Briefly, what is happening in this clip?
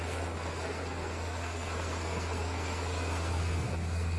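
Sightseeing boat's engine running under way with a steady low drone, over the rush of the wake and wind.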